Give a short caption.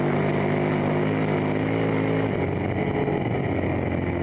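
Dirt-track race car engine heard from inside the cockpit, running hard at a steady, loud level.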